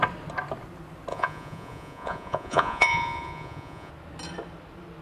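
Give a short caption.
Metal-on-metal hammer strikes on a punch against the splined end of a stuck Saab 9-5 CV axle, driving it out through the wheel hub. Light metallic taps come first.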